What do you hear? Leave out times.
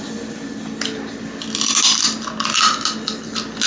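Cooked crab shells cracking and crunching as crab legs are pulled apart by hand and bitten, with close-up eating sounds.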